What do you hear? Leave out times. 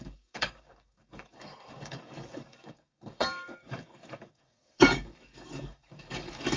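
A 20 lb sledgehammer striking rock.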